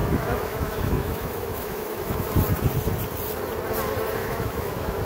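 Honeybees buzzing as they fly around the hives, a steady drone.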